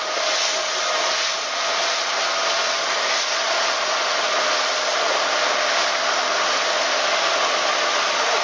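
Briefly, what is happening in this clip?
Small motorboat running at speed: a steady rush of wind and wake spray with a faint steady engine tone underneath.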